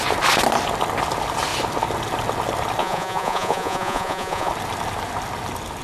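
Water at a full boil in a 22 oz ultralight cook pot over an aluminum bottle alcohol stove, a steady bubbling that slowly fades as the stove's jets run out of fuel near the end. A sharp click about half a second in.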